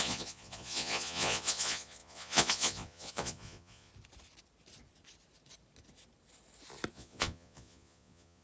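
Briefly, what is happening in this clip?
Plastic wrapper of an O-Pee-Chee hockey card pack being torn open and crinkled.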